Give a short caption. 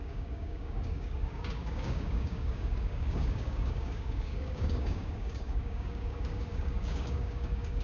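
Inside an ADL Enviro 200 EV electric bus on the move.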